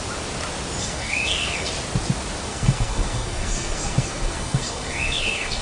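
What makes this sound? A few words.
songbird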